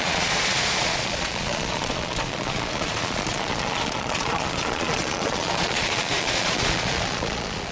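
Rattling clicks of a plastic ride-on toy motorbike's wheels rolling over wooden boardwalk planks, densest in the middle, over a steady hiss of wind and surf that swells twice.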